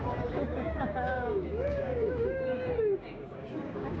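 Crowd chatter with one loud voice making several long vocal sounds that slide up and down in pitch through the middle. A steady low hum underneath stops about three seconds in.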